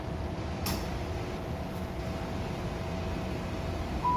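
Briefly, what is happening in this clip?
Interior noise of an MTR M-Train electric multiple unit: a steady low rumble.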